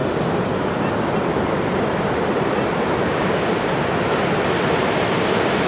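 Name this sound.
surf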